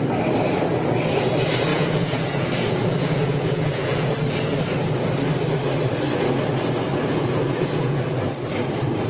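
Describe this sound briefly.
Japanese level-crossing warning bell dinging in an even repeating beat.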